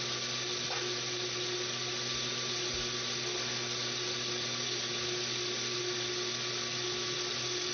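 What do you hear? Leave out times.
KitchenAid multicooker stir tower running steadily, its motor humming as the paddle turns the food in the pot. A few sharp clicks stand out.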